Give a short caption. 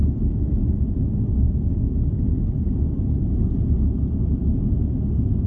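Passenger jet cabin noise during takeoff and initial climb, heard from inside the cabin: a loud, steady low rumble of the engines and rushing air that holds even throughout.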